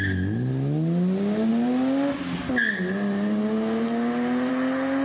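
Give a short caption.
Car engine accelerating hard.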